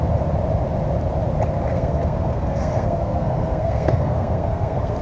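Steady low rumble of wind noise on the microphone, with a few faint splashes and ticks as a hooked bass is drawn alongside a kayak and grabbed from the water.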